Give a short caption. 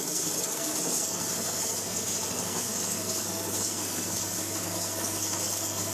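Homemade hookah-tobacco shredding machine running steadily while it cuts tobacco: a constant low hum with a high hiss over it.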